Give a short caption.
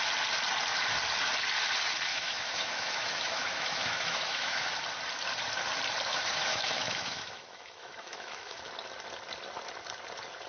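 Slabs of bean curd (tofu) deep-frying in hot oil in a wok: a loud, steady sizzle that starts suddenly as the tofu goes into the oil.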